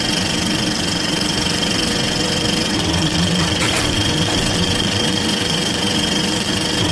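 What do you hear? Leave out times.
Old film projector running: a steady mechanical whirring with a few sharp clicks.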